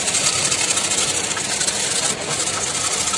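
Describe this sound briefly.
Hand wire brush scrubbing rust off the rusted metal body of a submersible pump motor in rapid back-and-forth scraping strokes.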